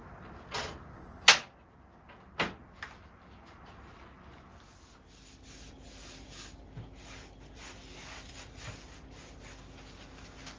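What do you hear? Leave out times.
Clicks, knocks and rubbing from a kitchen range hood being handled as its exhaust filter is changed.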